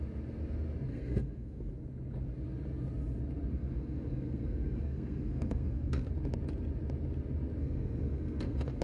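A car driving slowly, heard from inside the cabin: a steady low rumble of engine and tyres, with a few light clicks scattered through it.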